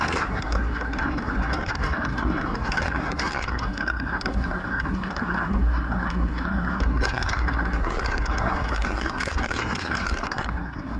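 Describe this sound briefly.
Mountain bike ridden over rocky singletrack: constant rattling and clatter of the bike over rocks, with a steady low wind rumble on the camera microphone.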